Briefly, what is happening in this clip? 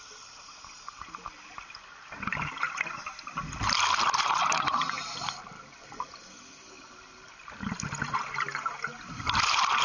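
Scuba diver's open-circuit regulator breathing, heard underwater.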